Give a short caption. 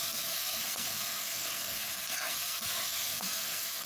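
Chicken pieces sizzling in hot oil in a metal wok, just added to the oil and spices.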